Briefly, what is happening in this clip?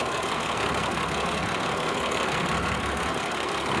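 Truck's diesel engine idling steadily, heard up close in the open engine bay.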